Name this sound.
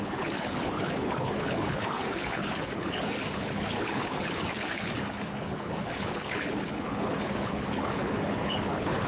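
wind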